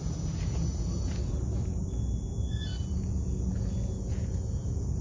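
Steady high-pitched insect chirring over a constant low rumble.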